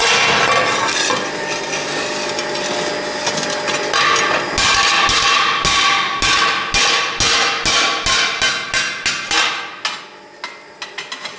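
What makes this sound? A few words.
hammer on anvil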